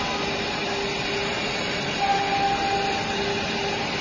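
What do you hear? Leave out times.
SUDIAO D1-E door CNC machine's horizontal spindle routing a lock slot into the edge of a wood door panel: a steady high spindle whine over the noise of the cutter in the wood.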